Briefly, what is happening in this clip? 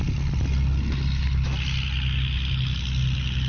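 Hawker Hurricane's Rolls-Royce Merlin V12 engine running steadily at low power as the fighter taxis away across the grass.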